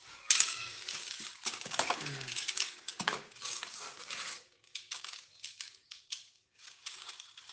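Cardboard sheet rustling and scraping as it is handled and shifted, with many sharp clicks, loudest for the first four seconds or so; after that, quieter light clicks and scratches as a snap-off utility knife is handled.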